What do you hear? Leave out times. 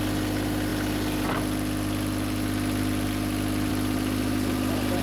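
Yanmar 3YM30 three-cylinder marine diesel inboard engine running steadily, heard loud through the open engine-room hatch.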